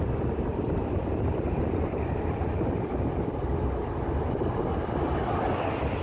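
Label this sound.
train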